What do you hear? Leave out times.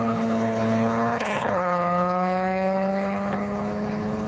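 A Honda H23A 2.3-litre four-cylinder engine in a 1992 Accord is pulled hard. After a first burst of revs that dies away, it winds up steadily through the gears, with two upshifts where the pitch drops and climbs again.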